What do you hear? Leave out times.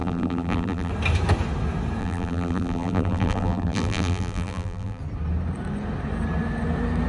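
Automated side-loader garbage truck: its engine runs loud and close while the lifting arm tips a cart.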